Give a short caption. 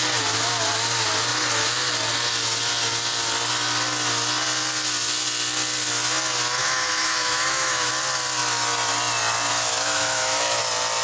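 Economy hot rod pulling tractor's engine running at full throttle under load as it drags the pulling sled down the track.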